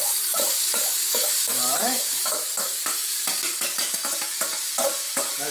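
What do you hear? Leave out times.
Onion sizzling as it goes into hot sunflower oil in a stainless steel stockpot, a steady hiss. Over it come many sharp clicks and scrapes of a metal spoon knocking the onion out of a stainless mixing bowl.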